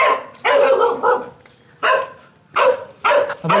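Penned Samoyed dogs barking: a series of about seven short, sharp barks in quick clusters.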